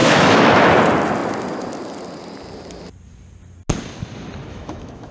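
Tannerite and gasoline explosion: a sudden, very loud blast just after the start that rumbles away over a couple of seconds, then a second sharp blast about three and a half seconds in.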